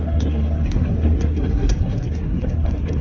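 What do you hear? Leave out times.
Nissan 350Z's supercharged V6 running and road noise heard from inside the cabin while driving.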